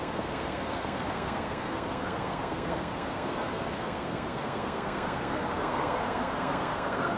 Berlin: Vermessungspunkt Maybachufer / Bürknerstraße - Klangvermessung Kreuzkölln ::: 09.11.2012 ::: 02:27
Berlin, Germany, November 2012